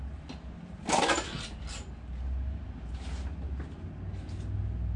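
Metal engine parts clanking and scraping as a part is worked off a bare LS V8 engine block, with one loud clank about a second in and quieter knocks after. A low steady hum runs underneath.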